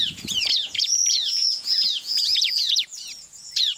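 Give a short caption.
Bar-winged prinia (ciblek) singing a fast, unbroken chatter of rapid high-pitched notes, pausing only briefly now and then.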